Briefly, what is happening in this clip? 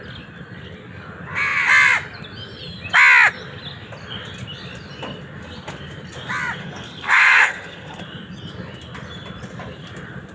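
House crows cawing: about eleven short caws at uneven intervals.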